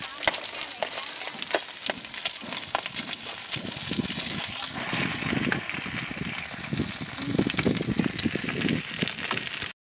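Chive cakes frying in oil on a large flat griddle, a steady sizzle, with scattered clicks of a metal spatula on the pan. The sound cuts out briefly near the end.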